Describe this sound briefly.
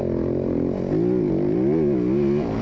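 Yamaha WR450F single-cylinder four-stroke engine under way, revving up and down over and over as it is ridden.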